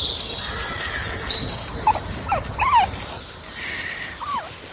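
A running puppy's faint, high-pitched chirping squeaks: a few short calls about two to three seconds in and one more near the end.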